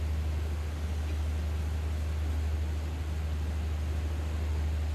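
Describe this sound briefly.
Steady, loud low diesel hum from a standing passenger train's engines idling, with an even hiss over it.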